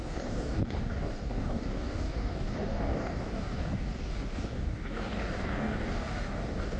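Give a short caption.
Steady droning engine and road noise of a vehicle on the move, with wind rushing over the microphone.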